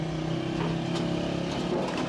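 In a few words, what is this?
engine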